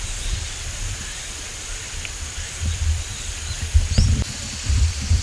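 Outdoor ambience: a steady high insect drone with uneven gusts of wind rumbling on the microphone, and one short rising chirp a little over three and a half seconds in.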